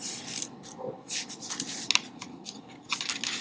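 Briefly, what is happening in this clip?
Typing on an Apple MacBook keyboard: irregular soft key clicks and brushing sounds of fingers on the keys and palm rest, some strokes a little louder than others.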